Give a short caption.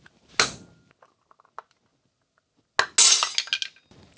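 3D-printed plastic center cap with snap clips being pressed into an alloy wheel's center bore: a few sharp plastic clicks as the clips snap into place.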